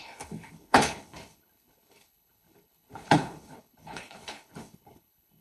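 Groceries and black storage baskets being handled on pantry shelves: a series of short knocks and scrapes, the sharpest about half a second in and again about three seconds in.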